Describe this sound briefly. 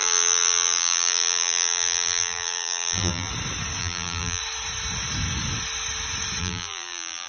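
Interskol DU-750ER 750 W corded impact drill running free in reverse.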